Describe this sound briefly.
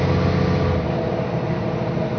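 Van Hool AG300 articulated bus's diesel engine pulling steadily at road speed, heard from inside the passenger cabin as a low, even drone.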